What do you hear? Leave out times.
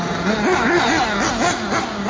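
Nitro engine of a 1/8-scale Tekno NB48.3 buggy (Novarossi) revving in a run of short throttle blips, its pitch shooting up and dropping back each time. It is a new engine being dialed in.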